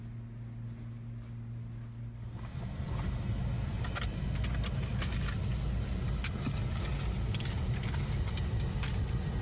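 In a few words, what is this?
car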